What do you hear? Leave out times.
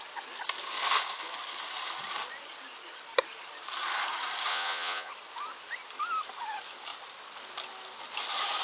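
American Pit Bull Terrier puppy whimpering.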